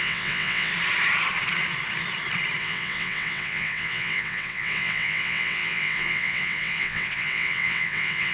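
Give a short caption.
Steady rushing of wind and tyre noise from a bicycle ridden fast, at about 25 mph, picked up by a head-mounted camera.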